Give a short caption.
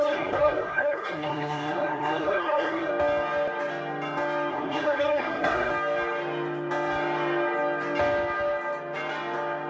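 Full peal of a cathedral's swinging church bells, all ringing together, heard close up in the belfry. Many bells are struck by their clappers over and over in a continuous, overlapping loud ringing with a steady low hum beneath.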